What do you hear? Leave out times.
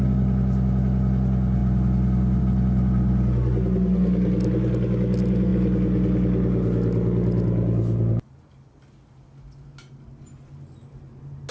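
Nissan 350Z's 3.5-litre V6 running steadily through a Tomei aftermarket exhaust, without revving.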